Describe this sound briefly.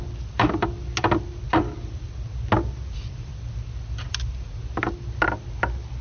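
Steel surgical instruments clicking: a needle holder's ratchet catching and releasing and forceps tips meeting, in about a dozen sharp irregular clicks, some in quick pairs, over a low steady hum.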